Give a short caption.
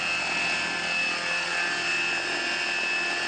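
Large electric radio-controlled model helicopter, a Bell 214 scale model with a 1.8 m rotor, hovering low: a steady high-pitched whine from its electric drive over the even rush of the rotor blades.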